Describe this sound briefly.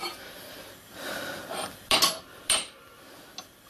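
Sawn pieces of a cast iron block and a hacksaw being handled on a bench vice and workbench: an irregular series of sharp metal knocks and clinks, each dying away quickly.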